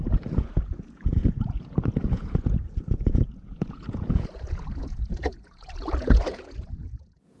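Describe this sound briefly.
Stand-up paddleboard being paddled: the paddle blade dips and pulls through calm lake water, with splashing and sloshing at each stroke.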